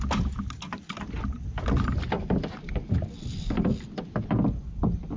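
Irregular knocks and clatter from fishing tackle being handled on a boat, with some splashing as a lure is pulled from the water.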